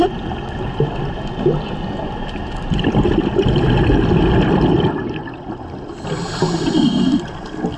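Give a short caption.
Scuba diver breathing through a regulator underwater.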